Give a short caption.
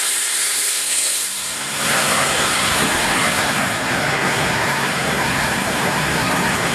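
Standing steam locomotive Southern Railway 4501 venting steam: a loud, steady hiss with a low, even hum beneath it.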